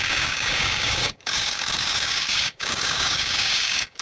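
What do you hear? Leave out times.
Bowl gouge cutting into a large blue pine bowl blank spinning on a wood lathe: a steady, loud scraping cut noise over the lathe's rumble.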